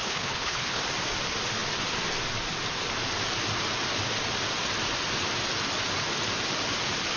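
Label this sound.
stream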